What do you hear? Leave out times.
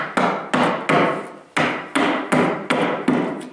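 Hand axe hewing the edge of a wooden clinker boat plank on a chopping block.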